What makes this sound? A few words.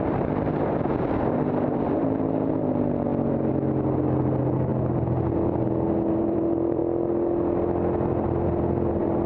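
motorcycle engine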